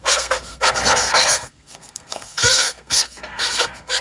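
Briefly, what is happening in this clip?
Felt-tip marker drawn across notebook paper in about ten short, faint strokes with brief gaps between them, as large letters are written by hand.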